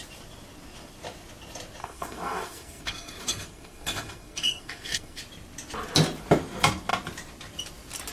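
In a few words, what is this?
metal parts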